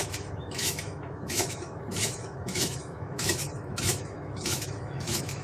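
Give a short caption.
Kitchen knife slicing through a leek onto a plastic cutting board.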